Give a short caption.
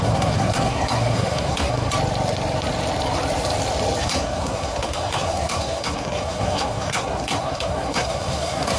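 Two metal spatulas clanking and scraping against a giant flat griddle pan as egg is chopped and turned.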